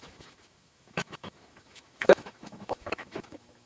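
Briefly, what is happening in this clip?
Scattered clicks and knocks of hand tools being handled and set down on a steel welding table.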